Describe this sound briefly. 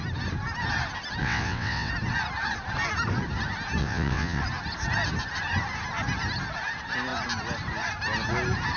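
A large mixed flock of snow geese and greater white-fronted (specklebelly) geese calling overhead: a dense, unbroken chorus of many overlapping goose calls.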